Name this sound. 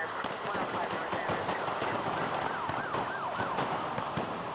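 siren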